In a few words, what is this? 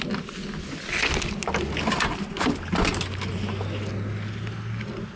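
knocks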